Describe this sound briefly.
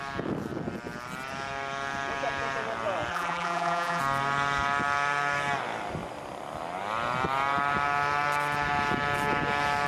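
Engine of a model tow plane, rising in pitch several times as it is revved.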